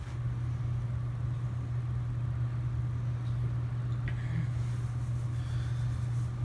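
A steady low hum that does not change, with a faint click about four and a half seconds in.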